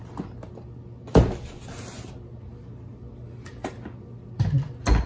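A robot vacuum set down on a wooden tabletop with one sharp knock about a second in, followed by scattered light clicks and a couple of dull knocks of handling near the end.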